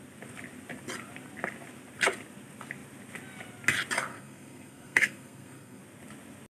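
Metal utensil clicking and scraping against a plastic bowl while tossing banana blossom strips in beaten egg. The clicks are irregular, with the loudest about two, three and a half and four and a half seconds in.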